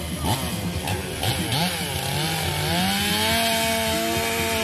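Two-stroke chainsaw revved in short up-and-down blips, then rising about halfway through and held steady at full throttle.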